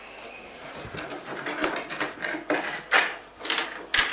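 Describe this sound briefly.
A metal hand tool prying and scraping at a wooden skirting board as it is worked off the wall: irregular knocks and scrapes.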